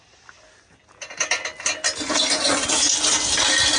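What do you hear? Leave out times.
Drag sled pulled by a strap over sandy, gravelly dirt, scraping and rattling.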